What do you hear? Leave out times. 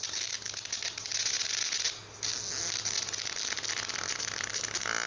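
A long, drawn-out human fart that sputters on and on with brief breaks and louder surges.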